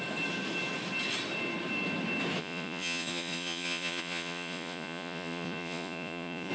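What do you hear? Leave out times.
Freight train of autorack cars rolling past close by: a steady rumble and rattle of steel wheels on the rails, with a thin, steady high-pitched wheel squeal running through it.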